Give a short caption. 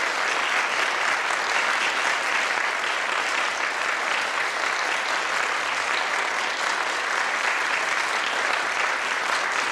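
Concert hall audience applauding.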